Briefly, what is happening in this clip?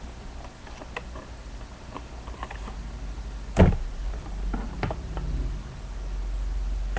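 A few scattered clicks and knocks over a low steady hum.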